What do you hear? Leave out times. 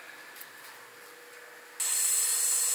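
Gas welding torch flame hissing steadily as filler rod is melted into sheet-steel scooter bodywork.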